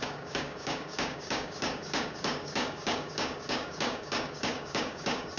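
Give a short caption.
A power hammer striking a hot steel axe head held in tongs while its eye is shaped with a drift. First a steady roar, likely the forge.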